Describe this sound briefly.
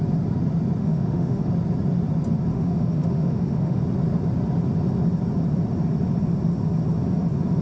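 Steady cabin drone of a Boeing 777-200 in flight, the engines and rushing air heard from a window seat as a deep, even rumble.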